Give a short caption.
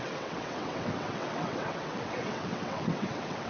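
Fast, shallow river rushing over stones: a steady rush of water.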